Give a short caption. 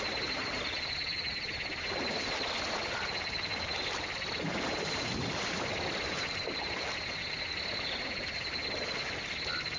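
Waterhole ambience: a steady, high-pitched chorus of rapidly pulsing calls from small animals.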